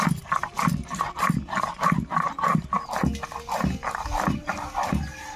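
A hand grinding stone (sil-batta) scraping back and forth over a flat stone slab: rhythmic strokes about one and a half a second, stone on stone with wet spice paste between, easing off near the end.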